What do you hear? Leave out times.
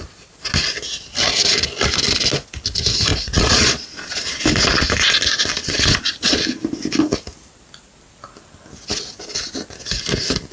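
Paperback book being handled.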